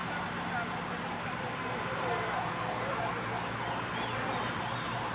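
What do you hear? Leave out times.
Emergency vehicle sirens sounding, at times with a rapid wavering tone, over voices and a steady low hum.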